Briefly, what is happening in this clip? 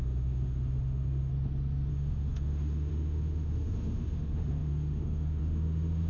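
2004 Subaru Impreza WRX STI's turbocharged flat-four engine pulling steadily under load, its pitch climbing slowly.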